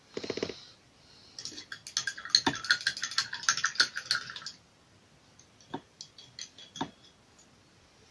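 Quick, uneven clicking and rattling of small hard objects being handled, in a dense flurry lasting about three seconds, followed by a few separate sharp taps.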